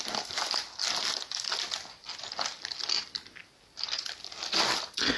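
Clear plastic wrapping crinkling and rustling as hands handle it, in irregular spurts with a short pause about three and a half seconds in.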